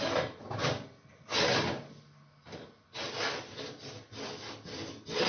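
Oven bottom heating element on its sheet-metal plate being pulled out of the oven base, scraping and rubbing against the frame in a series of short strokes. The loudest scrapes come about a second in and near the end.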